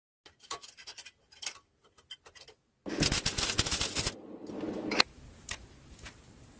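Welding arc crackling and sputtering for about two seconds while fusing cutlery pieces, after a second or two of scattered clicks and taps. Fainter clicks follow.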